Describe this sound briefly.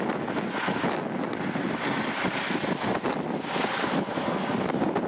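Gusty severe-thunderstorm wind buffeting the microphone: a loud, continuous rush with rumbling gusts that rise and fall throughout.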